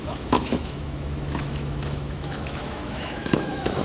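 Tennis rally on a hard court: the ball is struck by the rackets with sharp pops about half a second in and again about three and a half seconds in, over faint crowd and court ambience.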